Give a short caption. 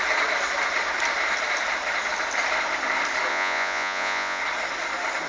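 Engine of a vintage bus running steadily while the bus creeps forward and turns at walking pace.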